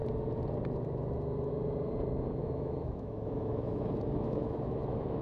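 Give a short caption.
Yamaha XSR700's parallel-twin engine running steadily on the move, with road and wind noise around it.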